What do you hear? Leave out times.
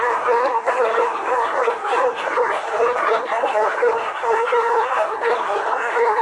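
Many shelter dogs barking and yipping at once, a continuous din of overlapping barks with no pause.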